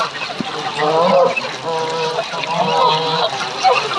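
Canada geese honking in a feeding flock: a run of overlapping calls, the loudest about one and a half seconds in.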